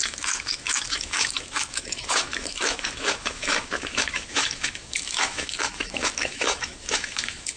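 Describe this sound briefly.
Close-miked chewing of raw yellowtail sashimi.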